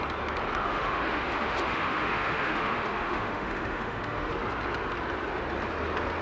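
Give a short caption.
Garden-scale model train running along its track, a steady rolling rumble with faint irregular clicks.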